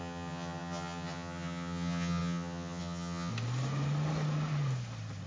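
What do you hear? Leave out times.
Jeep Wrangler TJ's engine pulling at low revs as it crawls through a ditch.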